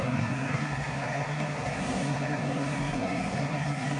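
Tractor engine running steadily under load as the tractor drives through shallow floodwater on a road, its note rising slightly about two seconds in.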